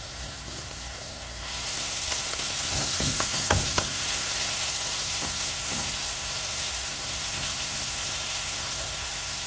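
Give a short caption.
Grated onion, ginger and garlic sizzling in hot oil in a frying pan while a silicone spatula stirs them.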